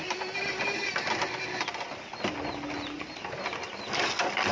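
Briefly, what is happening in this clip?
Thin bamboo strips swishing and scraping as they are bent and threaded into a hand-woven basket.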